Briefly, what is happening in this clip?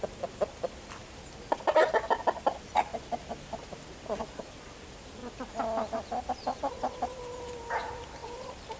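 Domestic chickens clucking.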